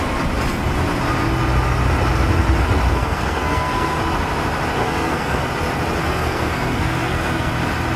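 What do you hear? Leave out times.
Steady apron noise around a parked Boeing 777 freighter before engine start.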